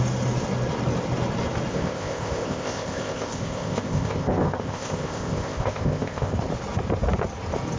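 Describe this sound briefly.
Scarab 14 compost windrow turner running steadily, its diesel engine humming under load while the machine works through the pile. Scattered knocks and clatters come through.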